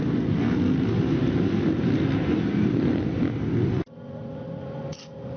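Motocross dirt bike engine running loud on the track, its pitch rising and falling as it is throttled, cutting off abruptly about four seconds in. After that a quieter steady hum with a brief click.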